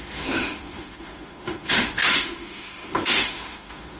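Bugaboo Fox stroller fittings clicking as a part is clipped off and back on: two quick sharp clicks about two seconds in, then a louder single click a second later.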